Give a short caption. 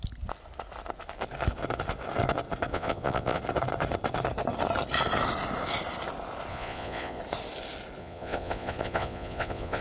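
Tinned spaghetti and sausages in tomato sauce bubbling in a saucepan.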